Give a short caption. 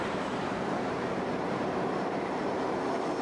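New York City subway train passing through the station on a far track.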